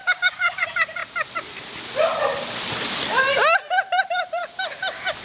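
Men laughing hard in quick repeated bursts, with a rising whoop into more laughter about three and a half seconds in, over the steady hiss of heavy rain.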